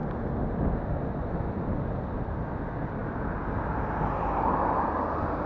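Steady rush of wind over the microphone and tyre noise from a bicycle riding fast on an asphalt road, swelling a little about three and a half to four and a half seconds in.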